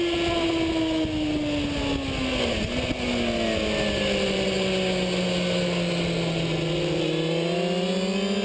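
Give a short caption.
Racing motorcycle engine heard onboard, running hard at high revs, its pitch rising and falling through the corners.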